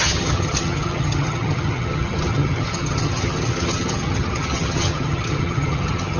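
Thin plastic carrier bag holding a pizza box being grabbed by its handles and lifted: a sharp swish as it is gripped at the start, then light crinkling and rustling of the plastic. A steady low hum runs underneath.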